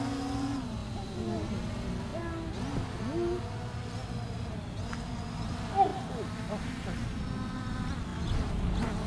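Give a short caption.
Small camera quadcopter drone's propellers buzzing steadily as it flies low, the pitch shifting as it manoeuvres and dropping away as it is brought down to land.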